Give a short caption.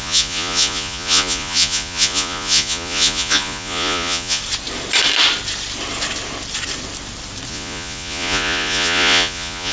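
Small metal clicks and taps of a 0BA socket being worked by hand on the bottom nuts of a diesel injection pump's governor housing.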